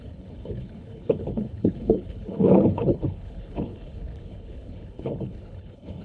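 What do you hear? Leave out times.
Knocks and bumps of fishing gear being handled in a small boat's hull.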